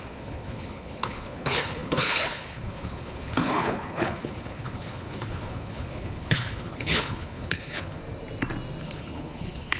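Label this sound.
ladle scraping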